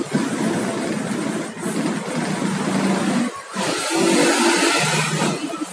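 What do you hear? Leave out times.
Razor blade scraping as it is pushed along between the layers of a used LCD polarizer film, in two long strokes with a short break between them.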